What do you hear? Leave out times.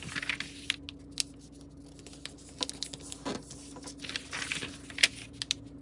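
A sheet of paper being handled and folded by hand, with irregular rustling and sharp crinkles as the folds are pressed and creased, sped up to double speed. A steady low hum runs underneath.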